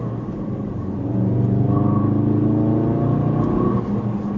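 Ford Focus RS Mk3's turbocharged 2.3-litre four-cylinder, heard through its custom-modified exhaust, accelerating hard. The revs climb steadily and get louder about a second in, then drop briefly at a gear change about four seconds in and start climbing again.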